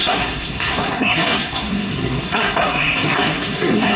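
Winged metal corkscrew being twisted into the cork of a glass wine bottle: a string of metallic clicks and clinks, with a few short squeaks.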